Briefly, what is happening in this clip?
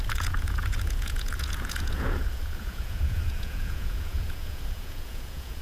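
Wind rumbling on the microphone on open ice.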